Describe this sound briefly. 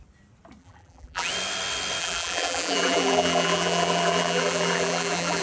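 Cordless drill drilling into a plastic planter box.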